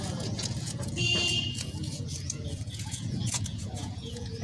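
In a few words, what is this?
vehicle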